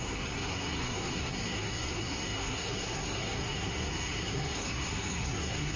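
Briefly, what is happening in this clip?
Computer-controlled quilting machine running steadily as its sewing head stitches a stretched fabric, a continuous mechanical hum with several steady tones.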